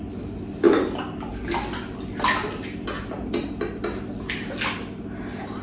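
Thick green bath slime sloshing and squelching in a bathtub as a person shifts about in it, with scattered drips and small slops, the loudest about half a second in.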